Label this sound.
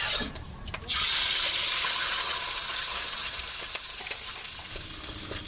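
frying egg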